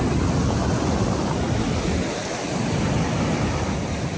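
Rough sea surf breaking and washing in foam against a concrete seawall ramp, a steady rushing that eases briefly about halfway through, with wind buffeting the microphone.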